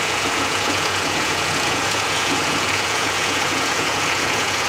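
Minced meat and whole tomatoes simmering in water in an open pan, a steady bubbling hiss.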